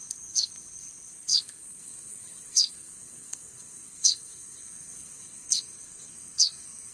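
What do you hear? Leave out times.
Fledgling Eurasian tree sparrow calling for its parent.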